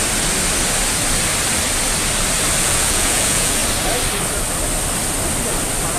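A large waterfall's water falling, a steady, even rushing noise with no breaks.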